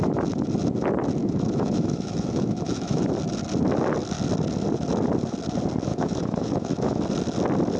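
Wind rushing and buffeting over the microphone of a bicycle-mounted camera on a fast downhill ride. Frequent small knocks and rattles from the bike run through it.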